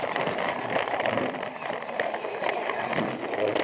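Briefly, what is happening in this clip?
Battery-powered Plarail toy train running along plastic track: a steady whirring from its motor and gears, with frequent clicks and rattles from the wheels on the track.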